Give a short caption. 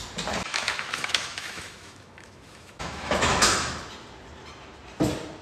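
An interior door being pulled open, with rattling and clattering of household things.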